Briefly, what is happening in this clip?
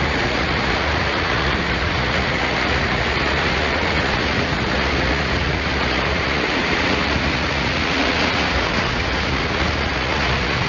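Kawasaki KLR650 motorcycle riding at a steady speed: constant rushing wind and road noise on the camera microphone, with the single-cylinder engine running underneath.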